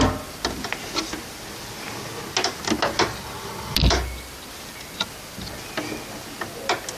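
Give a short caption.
Wooden cabinet of an old gramophone being handled and its lid opened: a run of irregular knocks and wood rubbing on wood.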